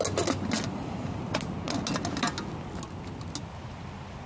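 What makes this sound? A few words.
cooking pot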